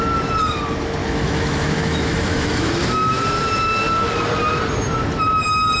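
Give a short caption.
Vehicle and ferry engines running steadily under a constant hum.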